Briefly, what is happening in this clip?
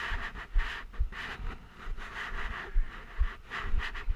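A rider's breathing right at a chest-mounted camera.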